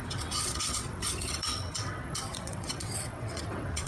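Metal spoon scraping and clinking against a ceramic plate, a run of short clinks and scrapes with the sharpest about one and a half seconds in.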